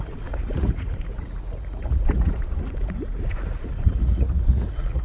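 Wind rumbling and buffeting on the microphone aboard a small boat at sea, with irregular splashing and knocking of water against the boat.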